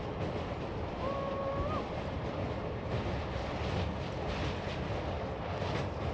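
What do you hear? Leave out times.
Train running across a steel truss bridge, heard from the coach with wind rushing over the microphone: a steady noise with scattered clicks from the wheels and track.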